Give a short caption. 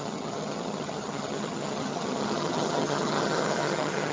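Heavy surf from a typhoon swell.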